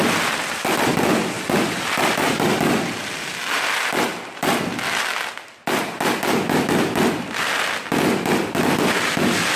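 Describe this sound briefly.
Aerial fireworks going off in a rapid, near-continuous barrage of bangs and crackling bursts.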